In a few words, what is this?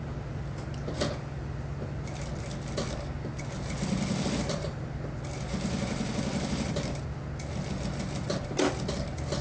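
sewing machine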